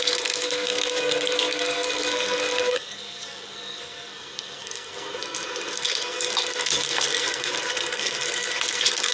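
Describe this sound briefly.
Twin-shaft shredder running with a steady hum.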